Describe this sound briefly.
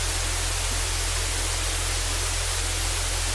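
Loud, steady hiss of static with a low electrical hum underneath, unchanging throughout.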